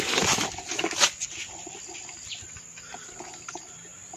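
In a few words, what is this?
rustling leaves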